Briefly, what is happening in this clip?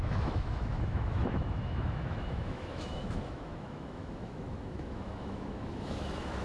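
Street traffic ambience.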